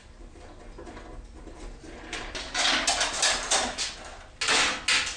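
Sheet-metal front cover of an electrical breaker panel being lifted off and carried: it rattles and scrapes in irregular bursts, starting about two and a half seconds in, with the loudest knocks near the end.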